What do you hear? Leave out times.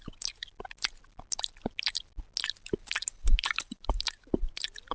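A small terrier licking a touchscreen.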